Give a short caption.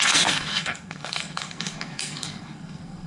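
A page of a picture book being turned: paper rustling.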